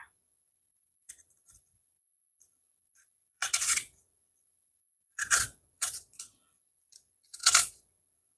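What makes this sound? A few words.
knife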